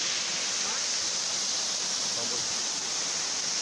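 Waterfall cascading down rock ledges close by: a steady, loud rush of falling water.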